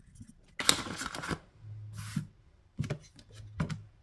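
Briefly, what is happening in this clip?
Paper being handled, likely banknotes and cash envelopes.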